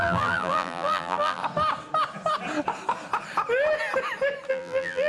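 People laughing hard in quick, high-pitched bursts, several laughs a second without a break.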